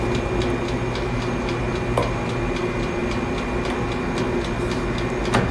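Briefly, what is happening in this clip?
Electric oven's mechanical timer ticking steadily and quickly as it counts down the cycle, under a faint steady hum.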